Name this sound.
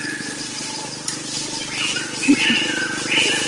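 animal calls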